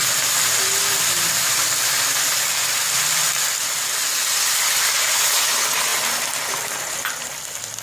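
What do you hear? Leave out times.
Bitter gourd and roasted pork sizzling steadily in a hot pan as they are stir-fried with a wooden spatula.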